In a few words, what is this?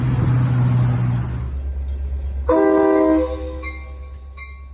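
train horn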